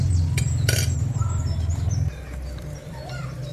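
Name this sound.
cutlery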